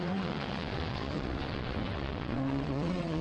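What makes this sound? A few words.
dirt bike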